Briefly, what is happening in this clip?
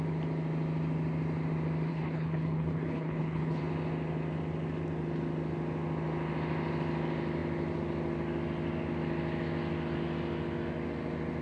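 Steady engine drone from the passing container ship and its tugboat, one deep hum with higher tones above it, growing a little louder as the vessels come abeam.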